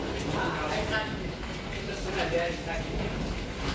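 Indistinct chatter of several passengers over a steady low rumble in an enclosed jet bridge.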